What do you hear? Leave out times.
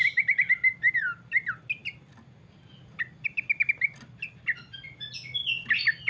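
Pelanduk semak (Horsfield's babbler) singing in bursts of loud, rapid chattering phrases, several ending in quick descending trills.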